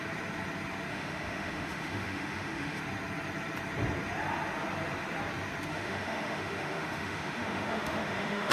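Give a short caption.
Steady workshop background hum broken by a few sudden knocks or bangs.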